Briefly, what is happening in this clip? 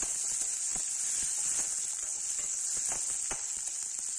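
Chopped onion and tomato sizzling in hot oil in a stainless steel kadai, a steady hiss, while a metal spoon stirs and scrapes against the pan with a few short clicks.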